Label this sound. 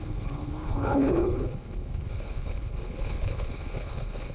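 snowmobile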